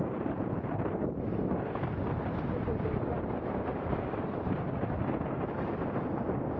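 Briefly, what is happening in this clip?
Steady, loud wind buffeting the microphone of a camera on an E-scow under sail at about 11–12 knots, mixed with the rush of water along the hull.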